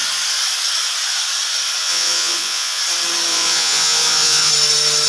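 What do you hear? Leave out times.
Hand-held power tool cutting a round hole in a ceiling board, with a constant high grinding hiss.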